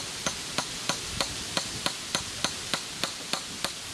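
A hand tool striking wood in quick, even blows, about three a second, some fourteen strikes in all.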